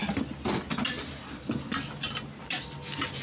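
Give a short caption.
Steel tyre levers clinking and scraping against an alloy wheel rim as the tyre bead is prised over the rim by hand, with irregular sharp metal knocks.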